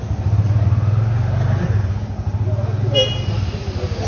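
A steady low motor drone with a fast pulse, and a short high horn-like toot about three seconds in.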